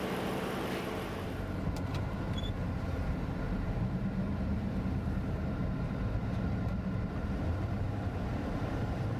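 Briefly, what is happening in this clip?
A 2011 Chrysler 300C's 5.7-litre Hemi V8, which has a misfire on cylinder 5, running steadily.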